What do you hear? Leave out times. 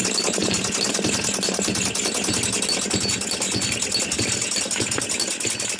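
Several small model Wig-Wag steam engines running together: a fast, even mechanical clatter over a steady high hiss.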